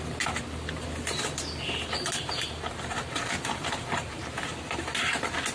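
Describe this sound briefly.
Clear plastic bag crinkling and rustling as it is handled around a neckband earphone, with scattered sharp clicks and taps.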